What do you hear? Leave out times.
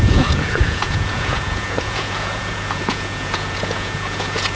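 Footsteps on sand and rock, heard as irregular light clicks and knocks.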